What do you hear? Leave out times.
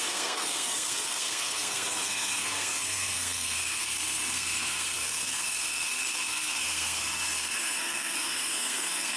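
Corded circular saw cutting a long straight line through a sheet of plywood.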